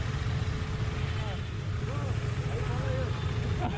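Many KTM motorcycle engines running at idle and low speed in a tight group, a steady low rumble, with people's voices faintly over it.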